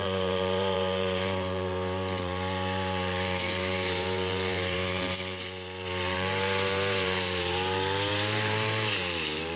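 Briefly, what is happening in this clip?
Backpack brush cutter running while cutting grass.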